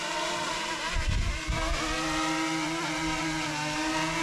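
Quadcopter drone hovering close by and coming down to land, its rotors giving a steady multi-tone whine that wavers slightly in pitch. A short, loud low rumble comes about a second in.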